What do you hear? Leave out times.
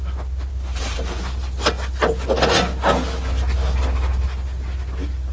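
Scattered knocks and clatters from work around a portable bandsaw mill with its engine shut off, over a low steady rumble.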